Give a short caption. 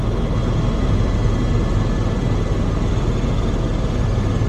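Helicopter cabin noise in flight.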